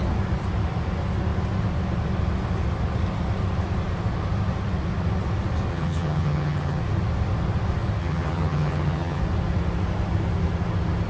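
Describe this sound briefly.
Steady low rumble of a bus's engine and road noise, heard from inside the passenger cabin while driving.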